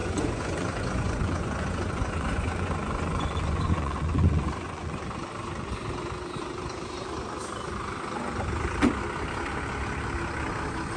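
Ashok Leyland diesel truck engine running at low speed while the truck is manoeuvred into its parking spot, with a brief swell in engine sound about four and a half seconds in and a single sharp click later on.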